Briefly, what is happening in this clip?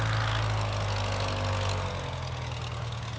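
An early pusher biplane's engine running at full power as the plane takes off past the camera.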